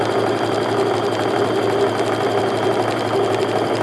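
Baby Lock sewing machine running steadily at a constant speed, stitching a long straight quarter-inch seam through quilting cotton strips.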